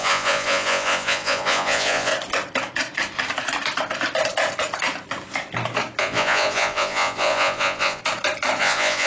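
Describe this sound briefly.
Wire whisk beating eggs in a plastic bowl, its wires scraping and tapping the bowl in quick, regular strokes.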